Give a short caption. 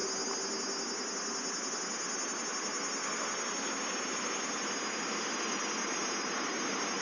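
A steady high-pitched insect drone over a background hum of city traffic.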